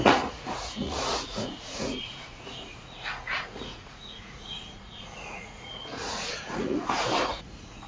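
Rustling and handling noise as the jeans-clad legs and feet are shifted about on a padded chiropractic table, in short irregular scrapes and rubs. A few faint, short high chirps are heard between them.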